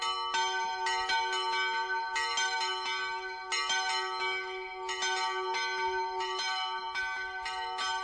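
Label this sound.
church bell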